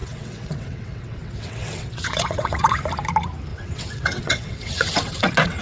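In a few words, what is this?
pouring liquid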